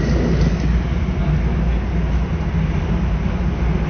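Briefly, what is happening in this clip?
Miami Metrorail train running, heard from inside the car as it pulls out of the station: a loud, steady low rumble with wheel and track noise.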